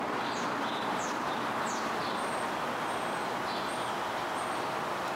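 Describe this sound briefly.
Distant city street traffic as a steady hum.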